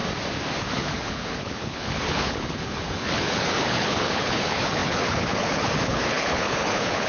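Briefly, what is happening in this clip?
Waterfall on the Skógá river: a continuous rush of heavy water plunging over a rock lip into a canyon.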